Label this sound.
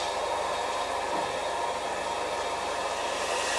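steam train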